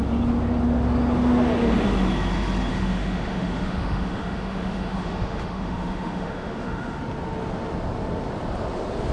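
Road traffic: a vehicle's engine hum, loudest at first, drops slightly in pitch and fades about one and a half seconds in as it passes, over the steady rumble of street traffic.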